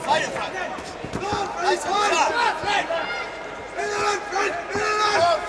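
Untranscribed men's voices shouting and calling out across a boxing arena during an exchange, in short repeated calls, with a few short thuds mixed in.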